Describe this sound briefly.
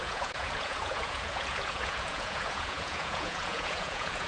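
Shallow woodland burn running over stones: a steady rush of flowing water.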